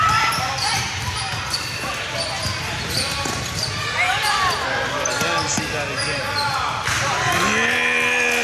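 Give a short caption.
Basketball game in a large echoing gym: a ball being dribbled and bouncing on the hardwood court, with indistinct shouts and chatter from players and spectators.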